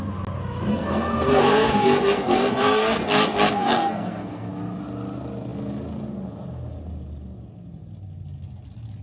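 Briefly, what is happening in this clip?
Drift cars sliding on a track: engines revving up and falling back again and again, with tyre squeal.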